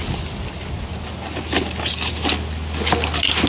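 Hands handling a monstera cutting in a bucket of water, pulling at its soaked sphagnum moss: faint rustling and squishing, with a few sharp clicks and knocks near the end, the loudest about three seconds in.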